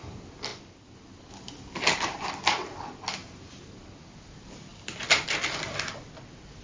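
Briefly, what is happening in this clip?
Segmented plastic marble-run rails clicking and clattering against wooden blocks as they are set down and pressed into place by hand. The sound comes in short bursts of rattling clicks.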